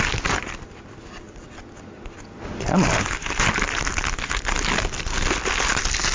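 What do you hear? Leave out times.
Protective plastic film being peeled off clear acrylic guitar body pieces and crumpled up, a crackly rustle and tearing that comes in repeated bursts.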